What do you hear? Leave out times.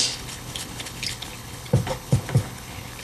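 Hands rubbing and squeezing the wet cloth foot of a doll in a tub of soapy water, scrubbing out a stain.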